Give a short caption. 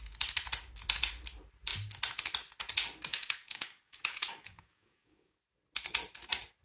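Dex magnetic padlock being picked in the hands: fast, dense runs of small metallic clicks and rattles from the shackle and body being worked.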